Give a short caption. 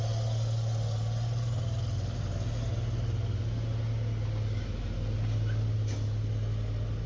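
Heavy diesel trucks labouring up a steep unpaved grade: a loud, steady low engine drone.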